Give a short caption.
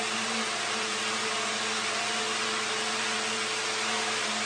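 NutriBullet countertop blender running steadily, blending a green smoothie, with a strong motor hum under the whir.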